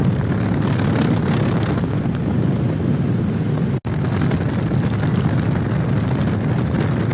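Strong wind buffeting the microphone, a loud, steady low rush with no voice over it. It breaks off for an instant about halfway through and eases a little near the end.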